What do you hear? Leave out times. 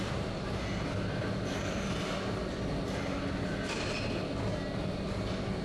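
Seated cable row machine in use.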